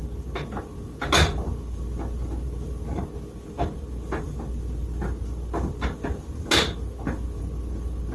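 Wooden spoon stirring a thick chocolate mixture in a metal pot, scraping and knocking against the pot with scattered light clicks, two louder knocks about one and a half seconds in and near the end.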